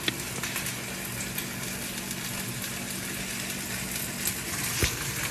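Turkey burger patties frying in oil in a pan on a gas stove, giving a steady sizzle, with a couple of light knocks about half a second and four and a half seconds in.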